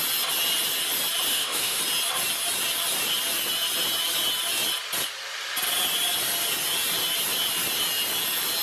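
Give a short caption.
Angle grinder with a cutoff disc grinding the edge of a steel lawnmower blade held in a vise: a loud, steady grinding with a high whine.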